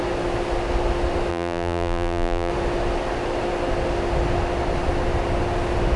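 Stationary Shinano Railway 115-series electric train idling, its equipment giving a steady hum with a whine of a few held tones over a low rumble.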